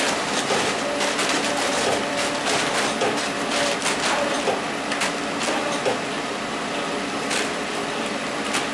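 Robotic packing machinery for bagging pork scratchings running steadily, with a constant hum and frequent irregular sharp clicks and rattles.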